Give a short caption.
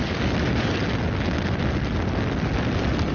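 Wind buffeting the microphone on a moving boat: a steady, loud rumbling rush with the boat's running and water noise beneath.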